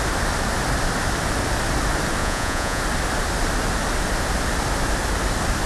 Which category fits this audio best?
Soundscapes > Nature